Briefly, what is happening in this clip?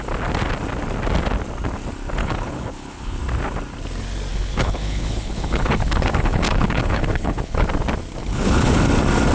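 Adventure motorcycle engine running steadily while riding a rough dirt trail, with scattered knocks and rattles.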